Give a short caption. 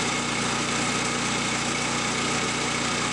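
Gasoline engine of a Woodland Mills HM122 portable bandsaw mill running steadily.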